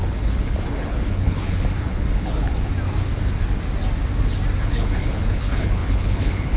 大安區古莊里, Taipei City - Walking through the park
Walking through the park, Traffic Sound